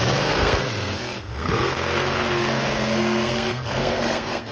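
Monster truck engine revving loudly, its pitch dropping off and then climbing again about one and a half seconds in, and held high after that.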